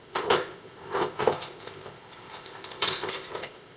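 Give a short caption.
Hand screwdriver tightening screws into a metal mounting plate on the back of a monitor: scattered, irregular clicks and small knocks of metal tool, screws and plate.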